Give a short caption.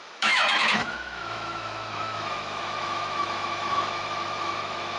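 2015 Yamaha FJR1300's inline-four engine on its stock exhaust being cold-started.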